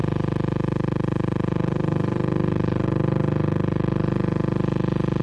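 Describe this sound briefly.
A steady, unchanging engine drone on an old newsreel soundtrack, holding one even pitch.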